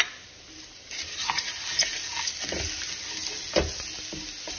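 A wooden spoon stirs and scrapes long-grain rice and diced onion toasting in hot oil in an enamelled pot, with a steady sizzle. There are two sharp knocks right at the start, and the stirring and sizzling pick up about a second in.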